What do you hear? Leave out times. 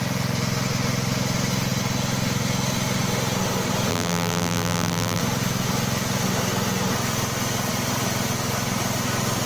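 6N40 rice huller running steadily under load, driven by a small 7 HP petrol engine, as it husks and mills paddy into white rice: a constant engine drone with a dense mechanical hiss over it.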